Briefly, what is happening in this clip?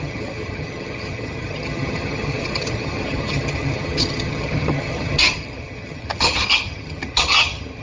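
Chef's knife slicing an orange sweet pepper on a hard stone cutting surface.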